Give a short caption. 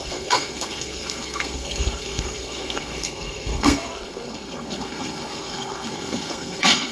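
A machete chopping a bamboo pole.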